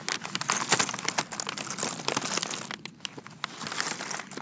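Paper bag of pistachios crinkling and rustling as it is handled and lifted, the nuts shifting inside, with a short lull about two and a half seconds in.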